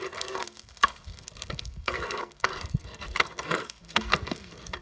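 A long-handled flat metal ladle scraping and stirring through a large metal pot of cooked biryani rice, turning the rice over, with several sharp knocks of metal on metal.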